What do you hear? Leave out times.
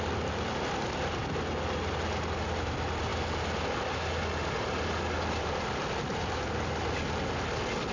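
The Junkers Ju 52/3m's three Pratt & Whitney Wasp nine-cylinder radial engines idling steadily, with a deep, even rumble.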